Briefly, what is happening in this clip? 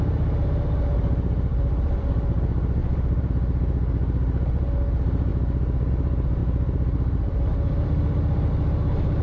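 V-twin motorcycle engine running at road speed under wind and road noise.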